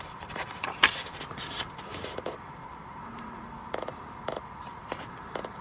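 Pages of a paperback manga volume being turned by hand: a short burst of paper rustling and flicks in the first two seconds or so, loudest about a second in, followed by a few light taps of fingers on the paper.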